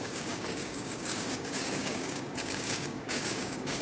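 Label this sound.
plastic bag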